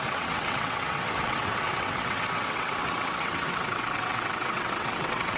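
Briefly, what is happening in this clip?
Tractor engine running steadily as its front-end loader lifts a bulk bag of silica.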